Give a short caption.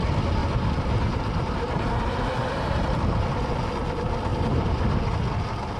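Electric dirt bike riding a bumpy dirt trail: steady wind and tyre rumble on the microphone, with a faint wavering whine from the electric motor.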